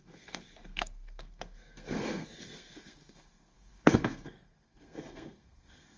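Clicks, knocks and rubbing of large metal outside micrometers and their cases being handled, with a sharper, louder knock about four seconds in.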